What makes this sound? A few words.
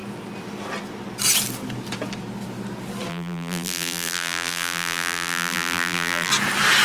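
frying egg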